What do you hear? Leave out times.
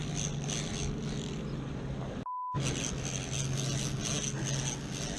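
Boat motor running steadily under way, with water and wind rushing past.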